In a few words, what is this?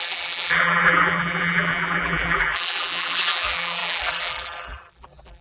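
belt sander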